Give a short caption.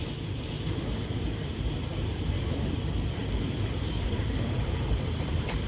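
Old passenger coach of the State Railway of Thailand running along the track, heard from the coach's open side: a steady rumble of wheels on rail with scattered clicks.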